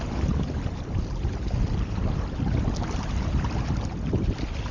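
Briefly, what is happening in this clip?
Wind buffeting the microphone in gusts over the rush and splash of water along the hull and outrigger of a Hobie Tandem Island sailing kayak moving fast under sail.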